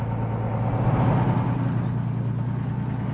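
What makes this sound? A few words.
armoured vehicle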